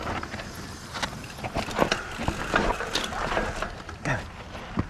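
Mountain bike rolling down a rocky dirt trail: tyres grinding over rock and sand, with the frame and chain rattling and irregular knocks as it hits the bumps, the loudest about two seconds in and just before the end.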